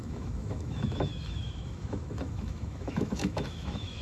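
Light knocks and clicks from beehive frames and wooden hive boxes being handled, over a steady low rumble, with a short high falling chirp heard twice.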